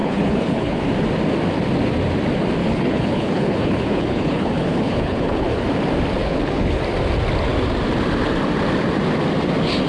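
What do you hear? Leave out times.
Steady rush of shallow river water running over sandstone ledges and boulders.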